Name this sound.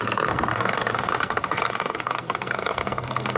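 razor blade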